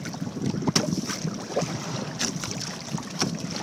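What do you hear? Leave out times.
Wind buffeting the microphone while water slaps and splashes against the hull of a Hobie Adventure Island sailing kayak under way through ocean chop, with many short irregular splashes over a steady rush.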